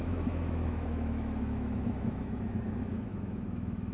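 BMW R1250 motorcycle's boxer-twin engine running at low speed in town, a steady low drone that eases off a little about halfway through.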